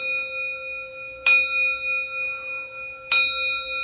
old clock bell
Antique clock bell. Recorded with edirol R-09 and external OKM stereo mic.